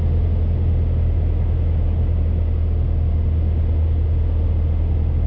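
Piper PA28 Warrior's four-cylinder Lycoming engine and propeller, a steady low drone heard inside the cockpit on short final approach.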